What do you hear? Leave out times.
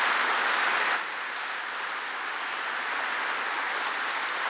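Audience applauding.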